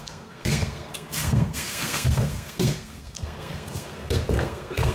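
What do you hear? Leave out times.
Irregular thumps and knocks, with short scraping slides, as a child scoots across a laminate kitchen floor on his belly on a pink plastic disc, his hands slapping the floor and his body bumping into things.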